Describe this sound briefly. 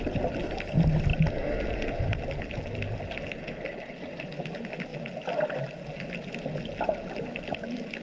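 Water heard with the microphone underwater: a steady muffled rushing with small clicks and bubbling.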